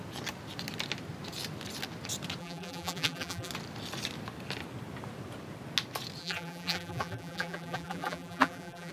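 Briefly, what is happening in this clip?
Plastic electric-fan parts being handled and fitted together: scattered light clicks and knocks of hard plastic.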